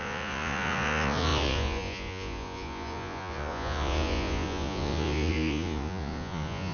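Road traffic going past: vehicle engines with a steady low rumble, two vehicles passing close by, one about a second in and another around three and a half to four and a half seconds in, each swelling and falling in pitch as it goes by.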